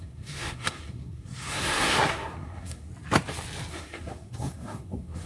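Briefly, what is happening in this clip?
Wet, soapy sponges squeezed and worked in a sink of sudsy water, squelching and sloshing in several separate squeezes, with a couple of sharp clicks.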